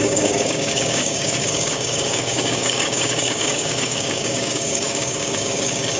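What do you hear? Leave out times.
Coil winding machine running steadily, winding 36-gauge enamelled copper wire onto a ceiling fan stator's running coil.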